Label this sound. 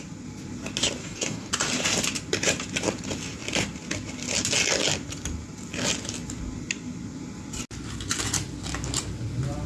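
aluminium foil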